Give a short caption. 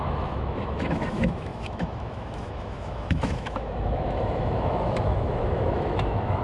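A few sharp clicks and knocks from hands handling an RC truck and its gear in a car's cargo area.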